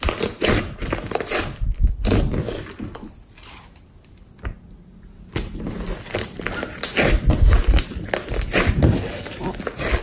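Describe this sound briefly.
Glossy slime mixed with clay and makeup being squeezed, stretched and pressed by hand: sticky squelching and crackling in bursts, with a few sharp snaps and short pauses between handlings.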